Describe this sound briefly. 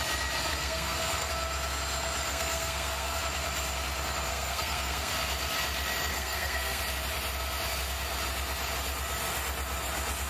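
A consist of EMD diesel-electric freight locomotives rolling past.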